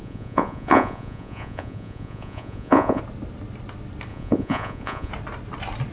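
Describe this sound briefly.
Ceramic dishes and a cutting board being set down and moved on a kitchen counter: a handful of separate knocks and clatters.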